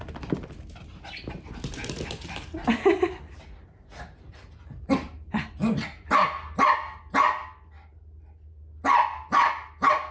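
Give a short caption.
Small dog barking excitedly during play zoomies: clusters of several sharp barks at a time, separated by short pauses.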